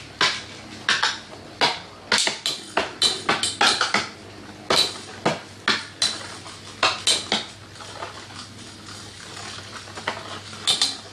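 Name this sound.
spinning tops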